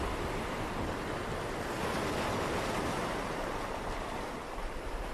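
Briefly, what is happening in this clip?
Ocean surf with wind.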